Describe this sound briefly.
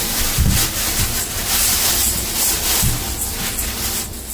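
Plastic grocery bags rustling and crinkling in irregular bursts as produce is handled and set down, with a few soft thumps.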